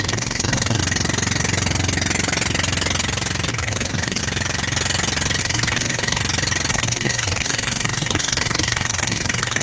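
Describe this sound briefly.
Inboard engine of a motorized outrigger boat (bangka) running steadily while underway, with water rushing past the hull.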